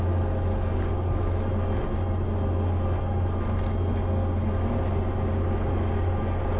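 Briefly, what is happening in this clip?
Kubota SVL65-2 compact track loader's diesel engine running steadily under load, driving a hydraulic rotary brush cutter through tall grass, heard from inside the cab as an even, loud low drone.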